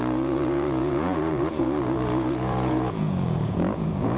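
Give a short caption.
Yamaha race quad's engine, heard from the rider's helmet camera, revving hard and backing off again and again around a motocross track.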